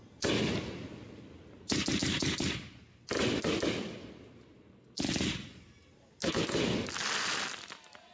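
Aerial firework shells from a consumer multi-shot cake bursting in the sky: five loud booms about a second to two apart. The second and the last burst are followed by a rapid run of crackling.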